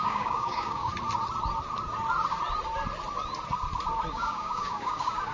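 Many caged zebra doves (perkutut) cooing at once, a dense, continuous chorus of overlapping calls.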